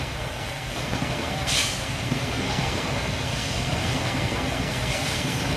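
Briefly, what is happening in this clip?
Low rumble of a passing train, growing steadily louder.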